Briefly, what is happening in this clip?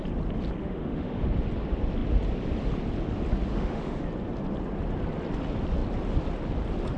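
Wind buffeting the microphone as a rough, uneven rumble, with small waves washing onto a sandy shore underneath.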